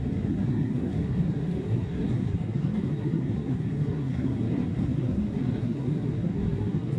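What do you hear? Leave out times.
Cabin noise aboard a Boeing 747-400 taxiing onto the runway: a steady low rumble of the jet engines and the rolling airframe.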